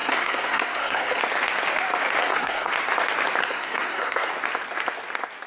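Audience applauding, dense irregular clapping that fades away toward the end.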